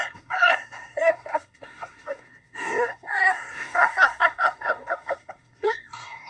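A woman laughing hard in repeated fits, with one long falling high note near the end.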